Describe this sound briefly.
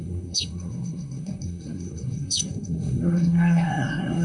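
Sunbird singing: thin, fast twittering trills broken by three short, loud downslurred notes.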